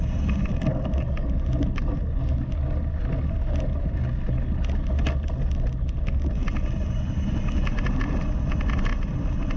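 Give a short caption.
Mountain bike being ridden with a GoPro recording: steady rumble of wind and tyres on the action camera's microphone, with scattered clicks and rattles from the bike over rough ground.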